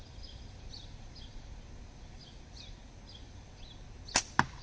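A slingshot shot: a sharp snap as the tapered latex flat bands release an 11 mm steel ball, then a second crack about a quarter second later as the ball strikes downrange. Faint bird chirps and a low outdoor rumble run underneath.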